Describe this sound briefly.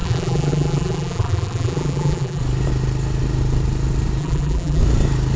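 ATV engine running as the quad rides along a rutted dirt track, with rattling and knocks as it goes over bumps.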